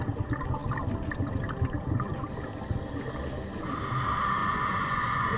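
Scuba regulator breathing heard underwater: a bubbly, crackling exhaust gurgle, then a steady hiss of a slow inhalation from about three and a half seconds in.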